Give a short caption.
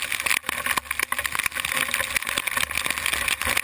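Hail and rain pelting the helmet camera in a dense, crackling patter, over the steady running of a 2008 Kawasaki KLR650's single-cylinder engine on a dirt trail.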